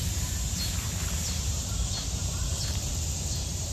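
Outdoor ambience of a steady high insect drone with a few faint short chirps, over a low rumble on the microphone.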